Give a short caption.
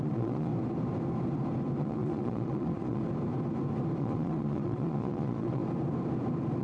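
Steady cabin noise inside a Boeing 767-300 airliner in flight: the drone of its twin jet engines and rushing air, with a strong low hum.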